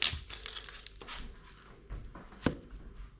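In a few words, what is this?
tearing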